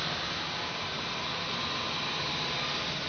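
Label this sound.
background noise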